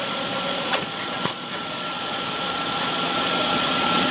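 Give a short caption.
PPR pipe extrusion line machinery running: a steady whirring hiss with a constant high whine.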